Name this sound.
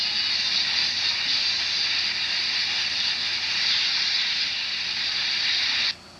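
television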